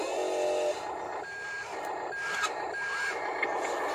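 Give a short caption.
Toy Huina RC wheel loader reversing, its sound module giving a string of short evenly spaced reversing beeps, over the whir of its small electric drive motors rising in pitch as it moves.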